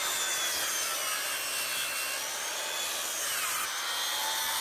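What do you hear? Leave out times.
Porter-Cable corded circular saw cutting pine boards into pointed stakes.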